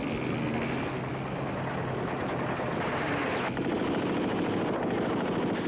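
A loud, steady engine roar, growing a little louder about four seconds in.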